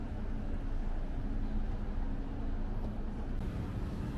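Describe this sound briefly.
Outdoor street ambience.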